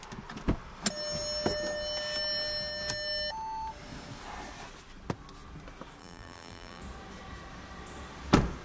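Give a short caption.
Scattered clicks and knocks from handling a 2013 Audi A3 Sportback's cabin.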